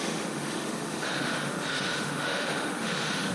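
A person breathing close to the microphone, in soft, even breaths.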